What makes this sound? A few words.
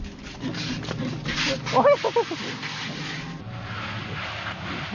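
wind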